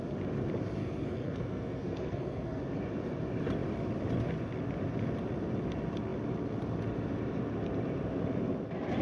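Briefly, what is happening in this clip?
Truck driving slowly on a rough dirt road, heard from inside the cab: steady engine and tyre noise with a few short knocks and rattles.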